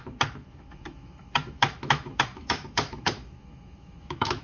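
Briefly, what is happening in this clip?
Clicks and knocks of screwdrivers and the jigsaw's housing being handled on a workbench while the jigsaw is taken apart. They come in quick runs of sharp clicks.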